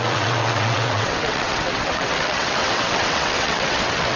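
Outboard motor of a rigid inflatable boat droning at a distance, its pitch dropping then holding steady before it stops about a second in, over a steady rush of sea noise.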